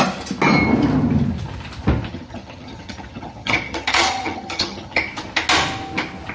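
Metal kitchen utensils clinking and knocking several times, spread out: a small seasoning ladle and pans being handled at a gas stove.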